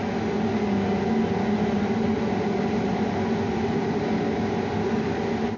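Shoe-repair finishing machine with its sanding drums spinning, a steady motor hum that cuts off suddenly about five and a half seconds in.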